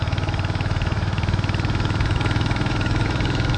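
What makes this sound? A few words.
motorcycle engine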